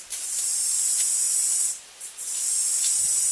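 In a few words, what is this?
insects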